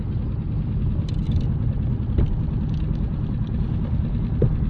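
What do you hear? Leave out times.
Mercury outboard motor on a small skiff running steadily at low speed.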